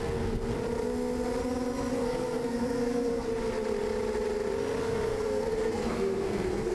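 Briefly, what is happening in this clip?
FPV racing quadcopter's brushless motors and propellers whining as heard from the onboard camera.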